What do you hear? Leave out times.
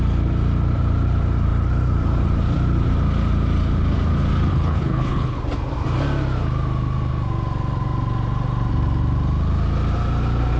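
Motorcycle engine running under load while climbing a steep forest road with two riders aboard.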